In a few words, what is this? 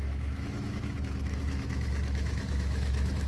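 car engine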